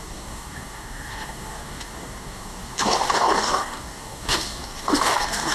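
A hooked bass thrashing at the water's surface: splashes about three seconds in and again about five seconds in.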